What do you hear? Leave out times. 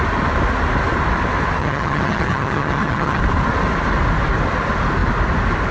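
A moving car's steady road noise, tyre rumble and wind hiss, heard from inside the cabin.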